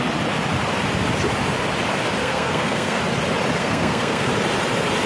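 Muddy flash-flood water rushing down a gully: a steady, even rushing noise with no breaks.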